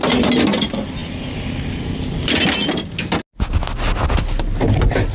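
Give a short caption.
Metal tools and junk clattering and clinking as they are tossed into a pickup truck's bed, in two bursts.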